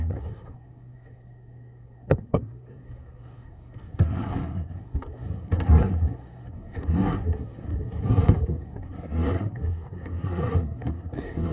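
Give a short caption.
Sewer inspection camera's push cable being pulled back through an ABS sewer line: uneven rounds of scraping and rubbing.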